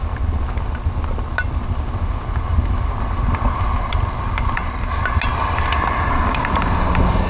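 A pickup truck driving through deep floodwater on a street: a rushing wash of tyre spray that swells over the second half as it comes near and passes. Underneath are a low wind rumble on the microphone and scattered sharp ticks of raindrops striking the camera.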